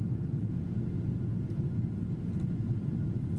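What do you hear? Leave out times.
Steady cabin noise inside a Boeing 777-200 climbing after takeoff: the low drone of the engines and rushing air, with a few faint steady tones above it.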